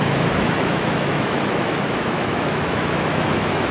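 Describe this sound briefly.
Steady wash of ocean surf breaking on the beach.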